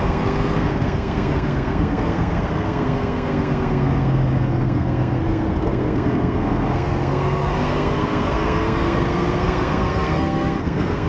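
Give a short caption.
A 1968 Corvette race car's V8 at full racing speed, heard from the open cockpit with heavy wind noise. The engine note climbs under acceleration, drops off, and climbs again several times.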